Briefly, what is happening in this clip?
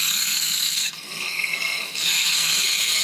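Glass pieces being ground on a spinning electroplated diamond plate.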